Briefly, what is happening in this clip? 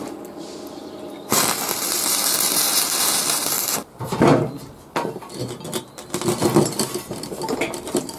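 Stick (arc) welding on a steel bracket.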